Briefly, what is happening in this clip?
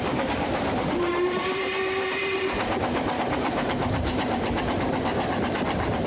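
Narrow-gauge steam train running, heard from a carriage window: steady clatter of wheels on rail.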